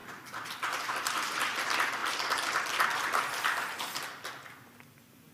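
Audience applauding, swelling about half a second in and dying away before the end.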